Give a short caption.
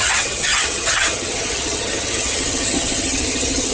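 Spray gun applying two-component polyurethane foam insulation: a steady hiss.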